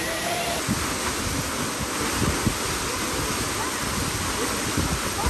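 Waterfall pouring steadily, a dense even rush of falling water, with irregular low thumps of water striking from about half a second in.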